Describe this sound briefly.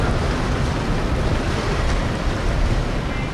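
Outboard boat engines and water wash, with wind buffeting the microphone in uneven gusts of low rumble.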